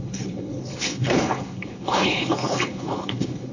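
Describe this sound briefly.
Plastic garbage bag rustling and crinkling as trash is rummaged through by hand, in irregular short bursts.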